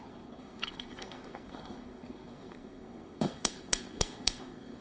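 Cooking oil being poured from a glass jug into a stainless steel frying pan, a faint trickle. About three and a half seconds in, a quick run of five sharp clicks.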